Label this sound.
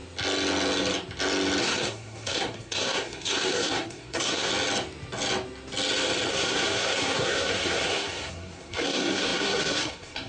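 wood lathe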